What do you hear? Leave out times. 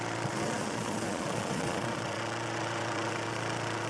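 Petrol-engined hot air balloon inflator fan running steadily at a constant speed, blowing cold air into the envelope.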